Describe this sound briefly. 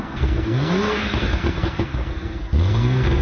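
BMW 135i's turbocharged straight-six pulling hard away, its pitch climbing.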